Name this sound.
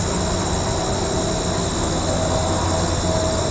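insects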